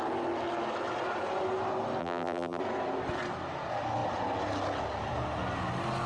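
Several Pro Late Model stock cars' V8 engines running together on the track, a loud steady drone with engine notes rising and falling in pitch as cars go by.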